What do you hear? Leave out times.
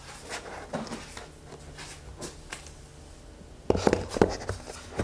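Hands handling a laptop's cardboard and paper packaging.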